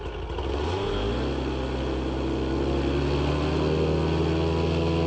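A paramotor engine on a wheeled trike frame starts up suddenly. Its pitch rises over the first second or so, then it runs steadily. It is heard as the soundtrack of a video played over a room's speakers.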